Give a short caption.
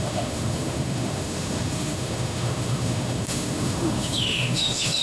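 Birds chirping.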